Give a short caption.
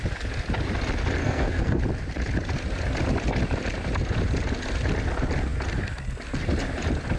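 Wind buffeting a chest-mounted GoPro's microphone as an Ibis Mojo HD3 mountain bike descends a dirt trail, with rattles and knocks from the bike over bumps.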